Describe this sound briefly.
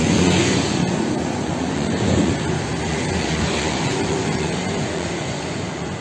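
Street traffic: cars and motorbikes going by one after another, each swelling and fading over a steady road hum.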